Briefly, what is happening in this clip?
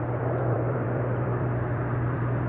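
Lockheed C-130J Super Hercules flying past, its four turboprops with six-bladed propellers giving a steady low drone over a rush of engine noise.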